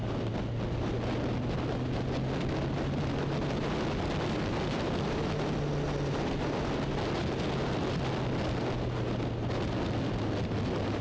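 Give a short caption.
Wind buffeting the microphone of a moving motorcycle, over the Kawasaki Ninja 1000's inline-four engine running at road speed.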